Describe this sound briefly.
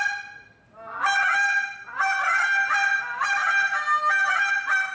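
A hand-blown goose call imitating Canada goose honks and clucks, with notes breaking between a low and a high pitch. It starts with separate honks and short phrases with brief pauses.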